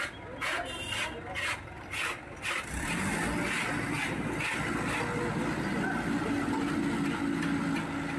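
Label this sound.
tractor tipper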